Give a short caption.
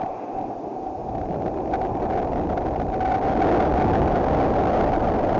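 Very loud wind rushing over the microphone of a snowboarder's camera during a fast descent, mixed with the board sliding on snow.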